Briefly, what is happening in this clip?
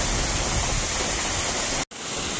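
Waterfall close up: a steady, dense hiss of falling water and spray.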